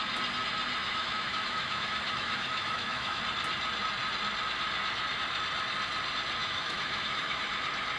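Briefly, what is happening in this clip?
HO scale model train running: a steady whir from the model diesel locomotives' electric motors and gearing, with the cars' wheels rolling on the rails.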